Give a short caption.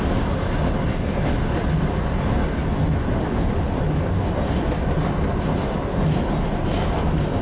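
A train running along the rails, heard from its last car: a steady rumble of wheels on track with faint scattered clicks.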